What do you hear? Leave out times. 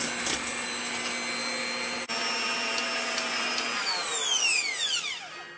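Electric hand mixer running at speed, its beaters whirring through butter and powdered sugar in a stainless steel bowl.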